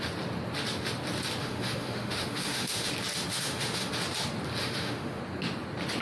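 Cubicle Magnetic WuShuang 5x5 speed cube being turned very fast by hand: a continuous rattle of quick plastic clicks and clacks from the layer turns, densest about halfway through.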